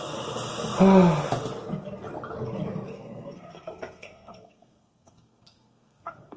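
Bathroom tap running into the sink, fading out after about two seconds and coming back on near the end; in between, faint short scratching clicks of a cartridge razor shaving a lathered mustache. A brief vocal sound about a second in.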